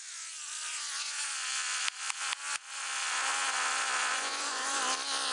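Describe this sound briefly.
Stihl Wood Boss two-stroke chainsaw. It runs at full revs in the cut, its pitch wobbling under load.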